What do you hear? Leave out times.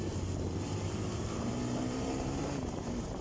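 Motorcycle engine running steadily while riding.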